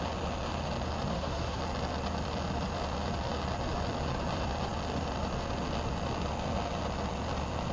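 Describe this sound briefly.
Hand-held propane torch burning with a steady hiss as its flame is held against the can.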